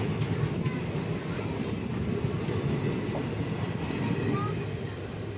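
Indian Railways passenger coaches passing close by on the adjacent track, heard from a train doorway: a steady loud rumble with wheel clatter, easing a little near the end as the last coach goes by.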